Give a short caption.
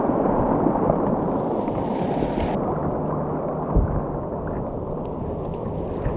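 Shallow river riffle rushing and burbling around a small boat drifting downstream, with wind buffeting the microphone on and off.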